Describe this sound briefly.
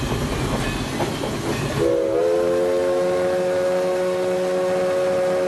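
Cab of Everett Railroad 2-6-0 steam locomotive #11 running steadily along the track.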